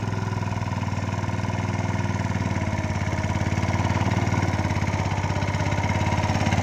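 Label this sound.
lawn mower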